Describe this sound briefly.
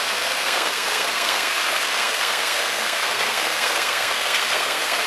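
A steady, even hiss.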